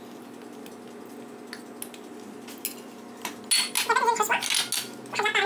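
Sharp clinks of a plate and utensils on the baking tray, the loudest about halfway through, as ground meat is pushed off a plate onto a pizza. Over them come two short, wavering, high-pitched calls, each about a second long.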